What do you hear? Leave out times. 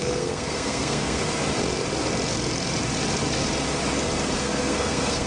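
Bandit tracked stump grinder running steadily at high engine speed, its engine noise mixed with the loud, even hiss of the cutter wheel grinding into a stump.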